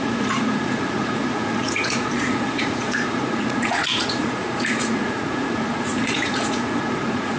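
Light splashes and drips of bathwater as a baby moves her hands in a shallow tub: a scattering of short splashes, the loudest about four seconds in, over a faint steady hum.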